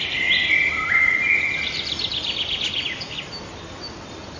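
Channel logo intro sound: high, whistle-like tones that step down in pitch, then a quick fluttering trill that fades away.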